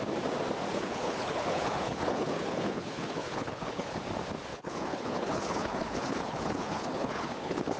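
Strong wind buffeting the microphone over the steady rush of heavy, breaking lake surf, with a brief gap about five seconds in.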